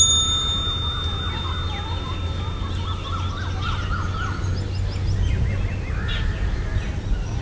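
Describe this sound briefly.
Oriental magpie robin singing: a run of short, varied whistled notes and phrases.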